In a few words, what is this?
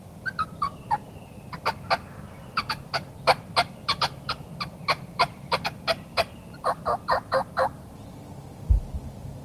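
turkey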